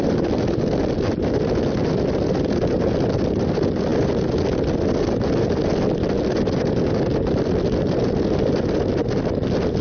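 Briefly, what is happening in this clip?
Motorcycle riding at steady road speed: wind rushes over the camera microphone and mixes with engine and tyre noise in a steady, unbroken roar.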